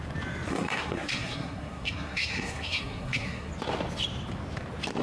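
Tennis rally on a hard court: sharp pops of racquet strings striking the ball and the ball bouncing, coming every half second to a second.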